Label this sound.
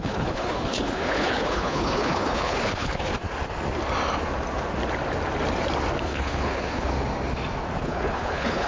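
sea waves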